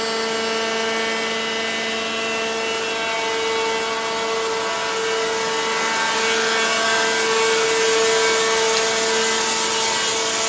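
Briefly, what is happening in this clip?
Machinery of a trenchless gas-pipe-laying rig, which pushes the pipe underground hydraulically, running loudly.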